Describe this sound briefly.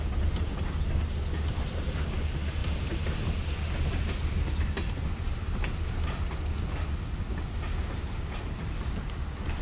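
Freight train's tank cars and covered hopper cars rolling past close by: a steady low rumble of steel wheels on rail, with a few light clicks.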